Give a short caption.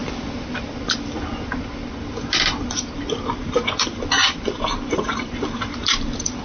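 A person eating rice and stew with a spoon from a plate: scattered short clicks of the spoon on the plate and mouth-close chewing sounds.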